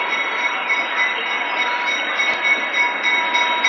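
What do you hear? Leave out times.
Train rolling slowly along the track: running noise with a steady high squeal.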